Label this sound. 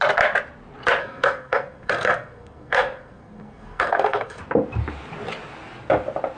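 quadcopter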